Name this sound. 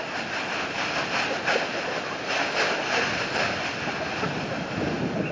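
plastic bag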